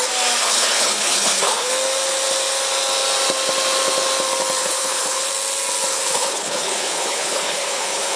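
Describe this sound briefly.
Maktec chop saw's universal motor, its armature shorted on several poles, running on full mains power and burning out.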